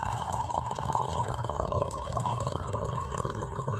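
Coffee poured from a thermos flask into a cup: a steady stream of liquid filling the cup.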